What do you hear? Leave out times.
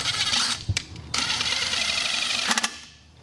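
Handling noise from the engine-bay wiring and plastic electrical connectors at the throttle body being worked by hand.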